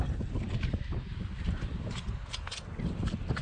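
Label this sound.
footsteps in straw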